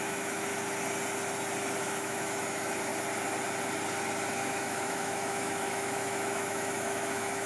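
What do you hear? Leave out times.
Wood-Mizer sawmill's Kubota diesel engine running steadily at speed.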